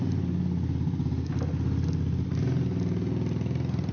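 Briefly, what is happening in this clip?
ATV engine running.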